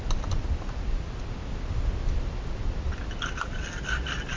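Corroded battery terminals being scraped clean with a hand-held terminal cleaning tool. A few sharp clicks come near the start, then a rhythmic scraping of about five or six strokes a second begins about three seconds in.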